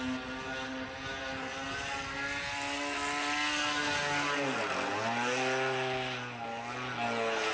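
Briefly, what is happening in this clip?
Petrol engine and propeller of a large radio-controlled aerobatic plane running in flight. Its note drops and swells again several times as the plane works through its manoeuvres.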